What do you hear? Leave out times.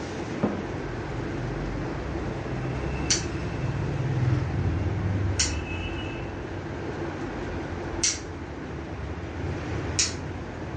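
Dog nail clipper cutting a Labrador's claws.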